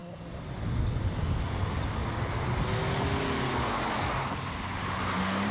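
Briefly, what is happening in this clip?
A string of modified cars accelerating hard away one after another, each engine revving up as it pulls off. The loud exhaust noise swells and fades several times as successive cars go.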